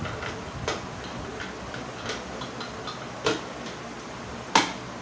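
Plastic and metal parts of a Vitamax VM 502 food processor clicking and knocking as the clear bowl and a stainless steel grating disc are fitted onto the motor base. A few scattered clicks, with single louder knocks about three and a half seconds in and near the end.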